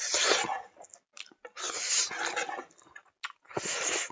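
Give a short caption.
A person chewing smoked pork leg close to the microphone.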